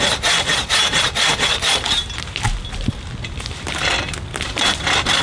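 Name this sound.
hand saw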